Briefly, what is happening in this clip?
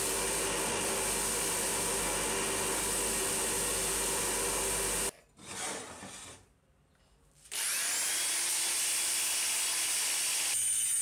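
A motor-driven wire wheel brushing rust and grime off metal parts, running steadily, in several stretches with short breaks between.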